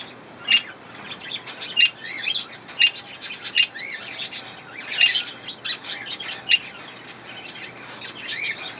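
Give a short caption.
Pet budgerigars chirping in a steady run of short, quick calls, some of them sweeping up or down in pitch.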